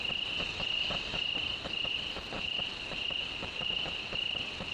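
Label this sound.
cricket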